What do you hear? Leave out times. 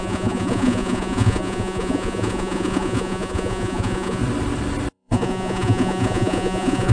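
Ultrasonic cleaning tank running: a steady hissing hum with a few low steady tones.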